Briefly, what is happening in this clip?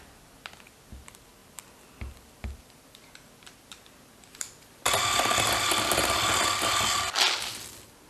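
Kitchen-knife blade chopping pecans on a wooden cutting board, a quick run of sharp taps.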